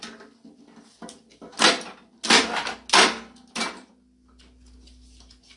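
Parts being pulled and handled inside a scrap microwave's metal casing: a run of sharp clicks and clatters of plastic and metal, about four loud ones in the middle, as wires and connectors are pulled free.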